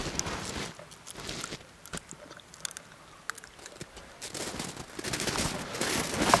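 Akita puppy biting and gnawing at a thin twig in the snow, giving scattered crunches and snaps. In the second half, louder, denser crunching of footsteps in snow.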